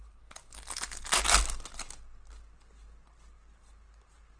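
Wrapper of a hockey trading card pack torn open by hand: a crinkly rip lasting about a second and a half, followed by a few faint clicks of the cards being handled.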